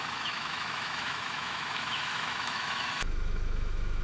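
Four-wheel-drive vehicle engine running off-road: a steady, noisy hum that switches abruptly about two and a half seconds in to a louder, low, pulsing rumble.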